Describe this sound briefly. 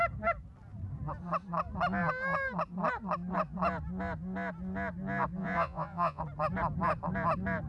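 Canada geese honking and clucking: many rapid, overlapping calls.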